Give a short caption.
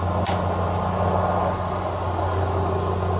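A steady low hum starts just after the footsteps stop.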